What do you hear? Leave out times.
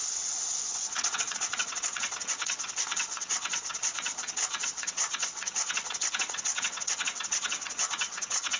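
Mamod SP7 twin sleeve-valve model steam engine.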